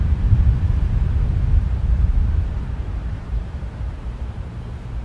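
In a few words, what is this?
thunderstorm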